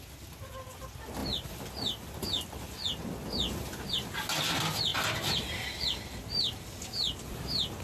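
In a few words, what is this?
chick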